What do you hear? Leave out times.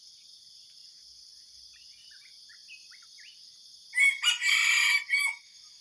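Junglefowl crowing.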